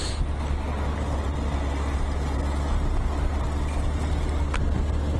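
Yamaha XJ900S Diversion's air-cooled inline-four running steadily under way, with road and wind noise over it. Two short clicks about a second apart near the end.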